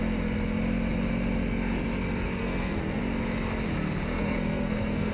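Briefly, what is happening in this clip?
Trail motorcycle engine running under way, its note held steady and dipping briefly a few times as the throttle or gear changes, with heavy wind and road noise.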